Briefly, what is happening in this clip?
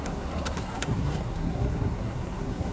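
Car driving slowly over a snow-covered road, heard from inside the cabin: a steady low engine rumble with the noise of the tyres in the snow.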